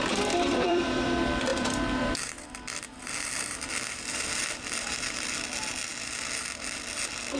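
Electric arc welding on steel: about two and a half seconds in the arc strikes, and a steady crackling sizzle with fine rapid ticks runs on.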